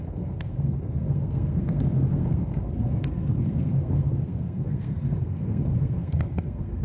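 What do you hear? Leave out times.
Heard from inside the cabin, the steady engine and airflow noise of a Boeing 777-300ER on final approach.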